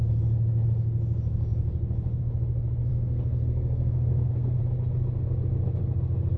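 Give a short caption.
KiHa 187 series diesel railcar running along the line, heard from inside the front car: a steady low engine drone that shifts in pitch a few times, with a few faint clicks from the wheels on the track.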